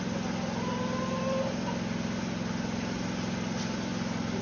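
Steady low hum of an engine or motor running in the background.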